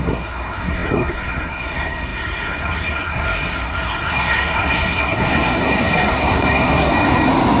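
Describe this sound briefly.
Light rail train running.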